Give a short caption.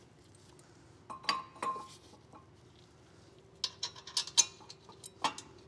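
Metal clinks and knocks of a steel brake caliper support bracket and its mounting bolts being handled and fitted over the rotor.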